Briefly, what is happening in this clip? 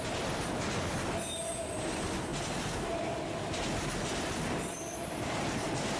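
Freight train's autorack cars rolling past: a loud, steady roar of steel wheels on rail, with thin squealing wheel tones coming and going over it.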